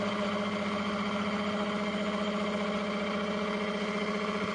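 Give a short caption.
Small Warco milling machine running with its gear cutter spinning, a steady motor and spindle hum.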